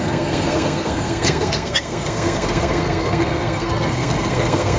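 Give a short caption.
Pillar drill running and boring a hole through the flange of a cast truck wheel hub: a steady motor hum with the grinding of the bit cutting metal.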